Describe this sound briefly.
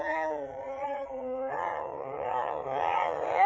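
A whippet roo-ing.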